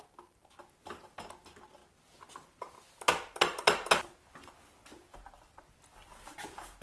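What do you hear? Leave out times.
Paint roller being dipped and worked in a plastic bucket of liquid waterproofing membrane: scattered knocks and clinks of its metal frame against the bucket.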